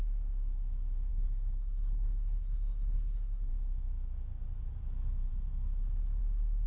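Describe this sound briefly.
Peugeot 406 car on the move: a steady low rumble of engine and road noise.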